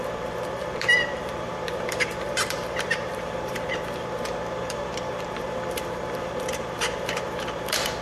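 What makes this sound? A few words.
pliers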